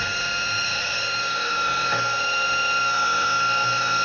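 Electric fishing reel's motor whining steadily as it winds in line, a continuous high whine of several held tones.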